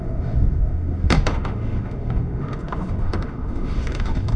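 Scattered clicks and knocks of fish and a rope stringer being handled on a plastic kayak deck, over a low steady rumble.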